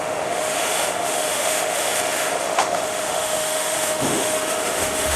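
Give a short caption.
Dyson vacuum cleaner running with its hose sucking up dry pasta, lint and small debris from a shag rug: a steady motor whine under a rushing hiss.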